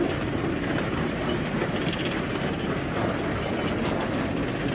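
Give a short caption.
Industrial shredder running and grinding material, a dense, continuous mechanical clatter with a heavy low rumble.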